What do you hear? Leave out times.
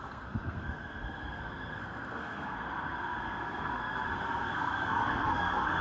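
Emergency vehicle siren wailing in slow rising and falling sweeps over street traffic noise.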